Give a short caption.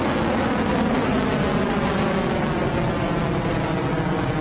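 Rocket Lab Electron rocket's nine Rutherford first-stage engines at full thrust just after liftoff: a loud, steady rumble.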